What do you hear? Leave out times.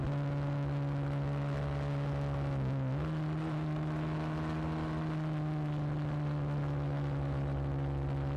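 Motorcycle engine pulling at steady revs on an uphill climb, over a rush of wind noise.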